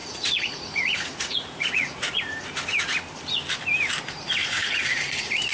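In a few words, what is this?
birds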